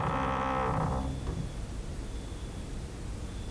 cricket outside, exercising creaking with wooden doors inside